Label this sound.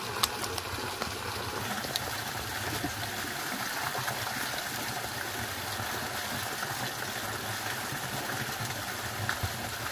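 water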